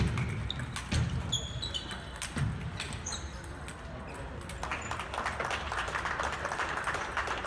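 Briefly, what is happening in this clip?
Rubber-soled shoes squeaking in short chirps on a hardwood gym floor and table tennis balls clicking, over the chatter of a large hall.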